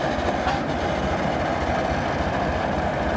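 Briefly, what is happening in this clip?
Two Soviet-built diesel shunting locomotives, a TEM15 and a TEM2, coupled together with their diesel engines running steadily and loudly. Their wheels clack on the rails as they move along the track.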